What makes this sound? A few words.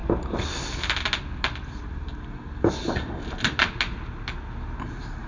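fireworks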